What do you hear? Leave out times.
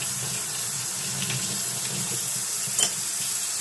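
Water running steadily from a tap into a sink as gun parts are rinsed.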